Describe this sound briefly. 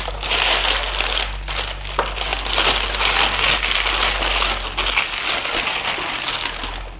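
Thin plastic wrapping crinkling and rustling with many small crackles as it is pulled off a rotating spice carousel of plastic containers.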